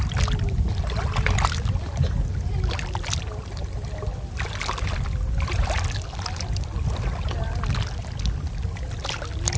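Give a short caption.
Sea water splashing and sloshing in irregular bursts, as against the hull of a boat under way, over a steady low rumble.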